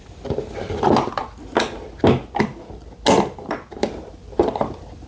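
Plastic wire-harness connectors and a toy car's gear selector switch being handled and plugged together: irregular sharp clicks and knocks, roughly every half second to a second.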